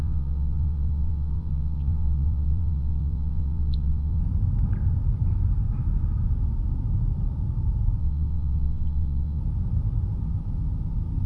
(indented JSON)
{
  "title": "Galeliai, Lithuania, abandoned watertower",
  "date": "2019-12-29 15:30:00",
  "description": "contact microphones on the base of abandoned metallic water tower - a relict from soviet times. another one to my collection:)",
  "latitude": "55.56",
  "longitude": "25.54",
  "altitude": "95",
  "timezone": "Europe/Vilnius"
}